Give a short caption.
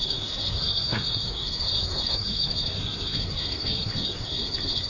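Crickets chirping in a steady, rapidly pulsing high-pitched chorus, with a few faint clicks.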